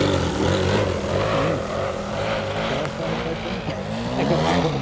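A DA120 twin-cylinder two-stroke petrol engine with canister mufflers, turning a 28x10 carbon propeller on a 35% scale Edge 540 model aerobatic plane, running in flight. Its engine note rises and falls as it manoeuvres.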